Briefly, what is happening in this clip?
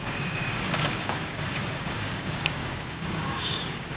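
Scattered sharp clicks and knocks of scuba gear being handled as the BCD's strap and buckle are undone and the rig is lifted, over a steady low background rumble.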